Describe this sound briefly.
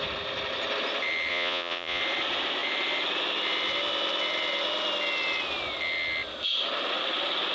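Sound of a radio-controlled scale construction vehicle: a simulated diesel engine revving up and down with a high whine rising and falling alongside.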